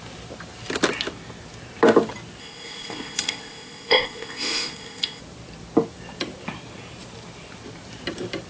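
Scattered clinks and taps of a spoon, bowls and a small saucepan being handled on a table, with soft eating sounds between; the loudest knock comes a little past one and a half seconds in.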